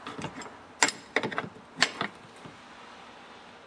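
Steel open-end wrenches clicking and clinking on two hex bar nuts as the top nut is tightened down against the bottom one on a chainsaw bar stud: a few sharp metal clicks, spread over the first two seconds or so.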